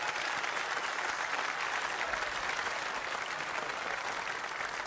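A large crowd applauding, a dense, steady patter of many hands clapping.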